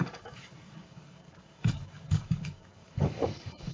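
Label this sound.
computer mouse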